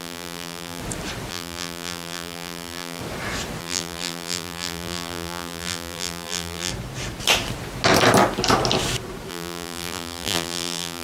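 Paint marker tip dabbing on paper in light, even taps, about three a second. Then a sharp click, about a second of rattling, and another click as the marker is swapped for another.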